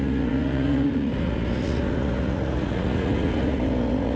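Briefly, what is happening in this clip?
Bajaj Pulsar NS200 single-cylinder motorcycle engine under way.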